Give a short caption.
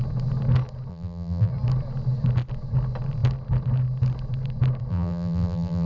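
Motorboat engine running steadily under way, a constant low drone, with irregular sharp knocks and thumps over it.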